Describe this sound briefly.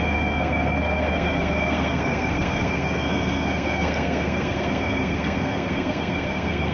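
Diesel locomotive running as it moves slowly away along the tracks: a steady low engine drone with a steady high-pitched whine over it, slowly fading.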